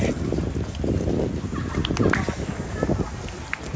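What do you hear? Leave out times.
Wind buffeting the microphone in uneven gusts, with faint distant voices.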